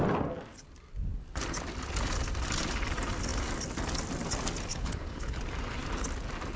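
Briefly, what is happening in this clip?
Mountain bike riding fast down a dirt jump trail: wind rushing over the action camera's microphone and the tyres rolling over hardpacked dirt and gravel.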